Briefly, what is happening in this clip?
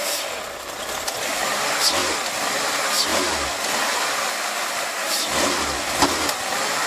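Mercedes-Benz C36 AMG's M104 3.6-litre straight-six running badly.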